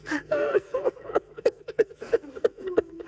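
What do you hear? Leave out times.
A man sobbing: short, broken cries and sharp catching breaths, over and over.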